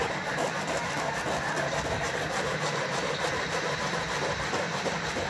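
Steady machinery running in a noisy workshop, an even mechanical noise with a fast, fine rattle that does not let up.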